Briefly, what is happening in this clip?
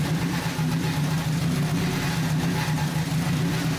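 Nissan KA24DET turbocharged 2.4-litre inline-four running at a steady idle just after being started, its spark plugs freshly re-gapped to about 0.025 in to stop it breaking up under boost.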